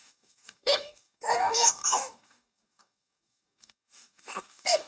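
A 4-month-old baby laughing in short bursts: one about a second in, a longer run soon after, and another near the end.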